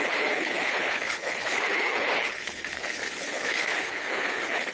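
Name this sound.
snow scraping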